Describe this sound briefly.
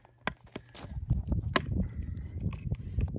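A hatchet hand-forged from half-inch steel plate chopping into a log standing on a chopping block. It makes a string of sharp, irregularly spaced chops as small chunks of wood split off.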